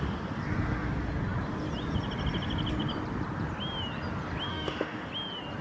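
Wind rumbling on the microphone, with bird calls over it: a short rapid trill about two seconds in, then four evenly spaced calls that each rise and fall.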